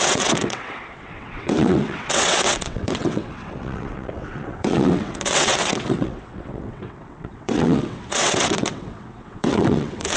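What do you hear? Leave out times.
A Happy Family Black Out consumer fireworks cake firing.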